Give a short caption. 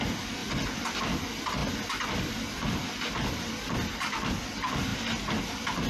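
Fitnord 200 home treadmill running steadily, its motor hum under regular footfalls on the moving belt.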